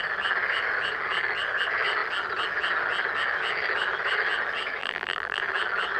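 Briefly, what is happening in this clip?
A dense chorus of many frogs croaking at once from a pond: a steady wall of calls.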